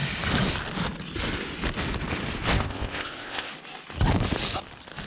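Close rustling and scraping of hands and body moving through dry leaves, sticks and gear on the ground, with a few knocks along the way.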